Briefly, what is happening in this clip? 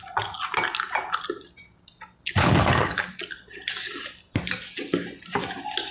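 Close-up eating sounds: wet slurping, smacking and chewing of chicken noodles, in quick short strokes.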